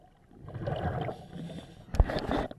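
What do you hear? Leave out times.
A scuba diver's breathing heard underwater.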